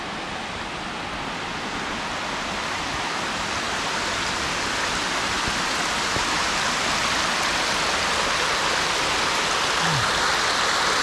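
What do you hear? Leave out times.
Small waterfall running down a rocky slope into a shallow creek: a steady rush of water over stones.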